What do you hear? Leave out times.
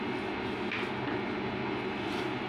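Hand kneading and pressing a soft dough in an enamel bowl, giving a handful of light knocks and clicks against the bowl.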